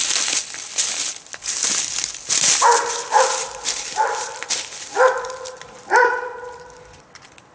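A dog barks five times, starting about three seconds in and spaced roughly a second apart. Before that, footsteps crunch on the trail's leaves and gravel.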